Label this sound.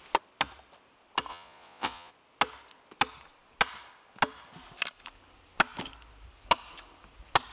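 wood chopping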